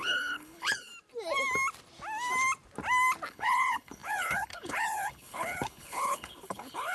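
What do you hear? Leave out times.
Newborn Great Pyredane puppies, a Great Dane × Great Pyrenees cross, squealing and whimpering.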